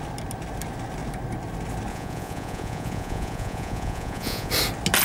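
A hex key works the clamping screw of a metal split clamp, making a few short, loud scraping and clicking noises near the end. Under them a steady low hum runs throughout, with a few faint clicks.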